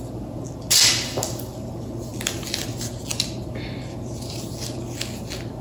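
White tape being torn and pressed down onto a countertop. A short rip about a second in is followed by faint crinkles and light taps as the strip is smoothed down, over a low steady hum.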